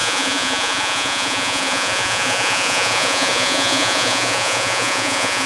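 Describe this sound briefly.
Ruwac Patriot Pro industrial dust-extraction vacuum running steadily, a loud rush of air with a steady motor whine.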